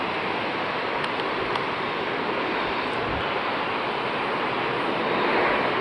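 Boeing 767-400's jet engines on landing approach: a steady rushing noise that swells slightly about five and a half seconds in.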